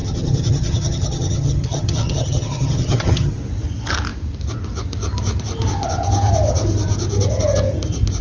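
Doms colour pencil shading lightly on drawing paper: a faint, soft scratching of many short strokes, over a low steady hum.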